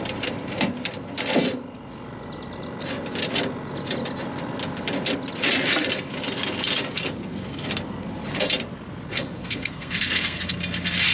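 Steel rebar bars clanking and scraping against one another as bundles of bent dowels are gathered and lifted by hand, many separate knocks throughout, over a steady low engine hum. Near the end a louder rushing noise.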